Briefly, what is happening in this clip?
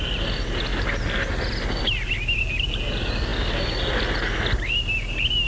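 Birdsong over a steady outdoor background hiss: a bird sings bouts of quick, twittering chirp phrases, with short gaps between them.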